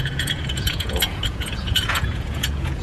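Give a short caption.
Metal tools clicking and clinking against a car's front brake caliper and bracket as the caliper is worked onto the new rotor, with a steady low hum underneath.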